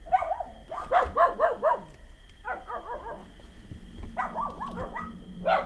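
Dog barking in about five short runs of quick barks and yips.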